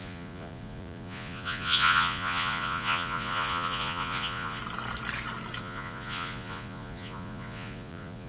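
Rice water poured from a pitcher through a fine mesh strainer into a filter cone, splashing and trickling. The pour starts about one and a half seconds in and thins to a trickle toward the end.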